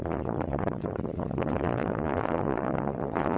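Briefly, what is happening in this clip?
Wind blowing across the microphone: a loud, steady rush with gusty crackles.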